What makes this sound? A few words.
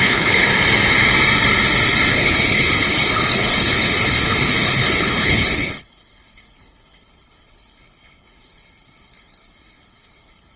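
balloon burner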